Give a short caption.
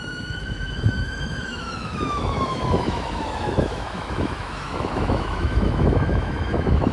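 Emergency vehicle siren wailing.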